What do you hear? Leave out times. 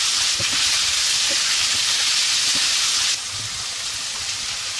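Minced meat frying in a pan: a steady sizzle with occasional scrapes and taps of the stirring spoon.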